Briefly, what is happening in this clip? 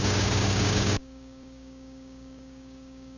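Videotape transfer noise.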